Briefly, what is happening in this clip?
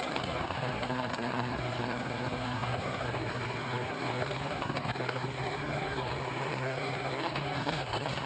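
Honda CBF600S inline-four engine running steadily as the motorcycle is ridden, under a loud, strange rushing noise caused by the GoPro's waterproof housing.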